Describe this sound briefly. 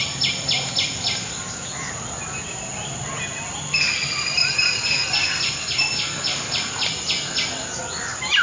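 Wetland birdsong.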